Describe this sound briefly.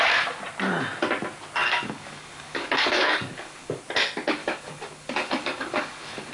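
Metal clinks, knocks and scrapes of hands and tools working on a KTM enduro motorcycle's rear wheel at the swinging arm.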